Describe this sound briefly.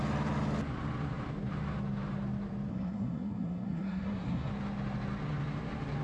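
John Deere 1010 crawler's four-cylinder diesel engine running, heard close up from the operator's seat.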